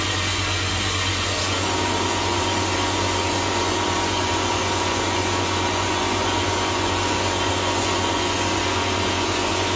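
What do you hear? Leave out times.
Vapor blasting gun with a 3D-printed nozzle spraying compressed air and abrasive slurry steadily onto a part inside a blast cabinet, over a steady low hum.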